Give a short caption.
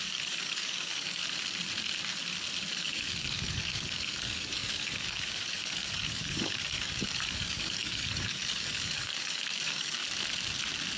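Small waterfall running low, a steady rush and splash of falling water.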